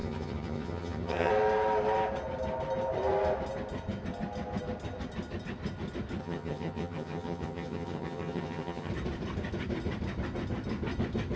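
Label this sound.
steam locomotive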